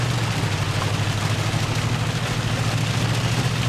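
Inside the cab of a 2020 Toyota Tundra TRD Pro on a wet road: the 5.7-litre V8 and the tyres make a steady low drone, under loud rain on the roof and windshield.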